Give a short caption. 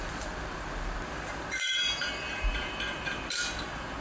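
Stainless steel lid of a KUYURI compact smoker being set back onto its pot.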